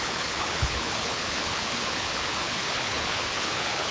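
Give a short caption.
Steady rushing water of a waterfall or cascade, an even unbroken roar with a couple of soft low thumps.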